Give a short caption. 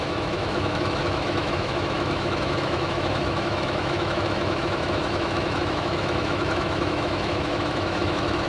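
Scania R tipper truck's diesel engine idling steadily while the raised tipper body is lowered.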